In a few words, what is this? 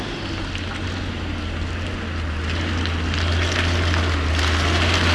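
truck engine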